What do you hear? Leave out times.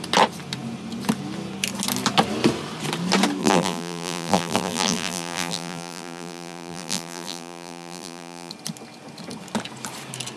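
Scattered light clicks and taps of hands handling a Panasonic EZ75A7 impact driver's plastic housing.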